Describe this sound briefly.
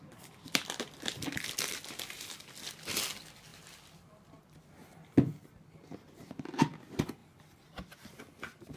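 A cardboard product box being opened: its seal is slit with a box cutter and torn.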